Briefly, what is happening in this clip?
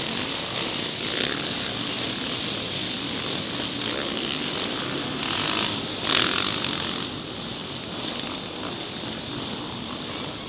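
A large field of off-road motorcycles launching together at a race start.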